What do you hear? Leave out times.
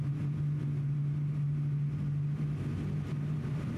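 ATR 42-600 turboprop's engines and propellers droning inside the cabin on final approach.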